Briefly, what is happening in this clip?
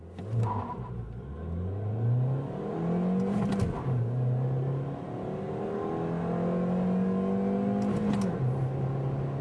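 2011 Ford Fiesta's 1.6-litre four-cylinder engine accelerating hard, heard from inside the cabin.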